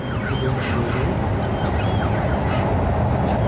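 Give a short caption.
European starlings giving short chirps, whistles and clicks.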